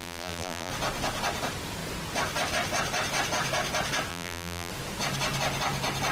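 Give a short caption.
Metal palette knife scratching through a layer of oil pastel on paper (sgraffito).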